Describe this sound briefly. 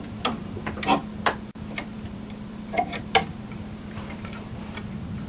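Clothes hangers clicking and scraping on a wardrobe rail as garments are pushed aside one by one.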